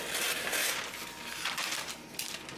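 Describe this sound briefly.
Kitchen shears snipping through a sheet of parchment paper, with crisp crinkling as the paper is lifted and handled.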